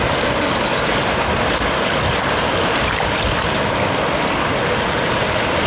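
Floodwater rushing steadily, a continuous noise of flowing water, with two brief clicks about one and a half and three and a half seconds in.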